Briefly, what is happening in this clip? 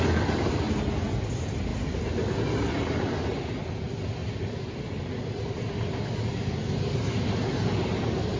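Freight cars of a passing freight train rolling by at speed.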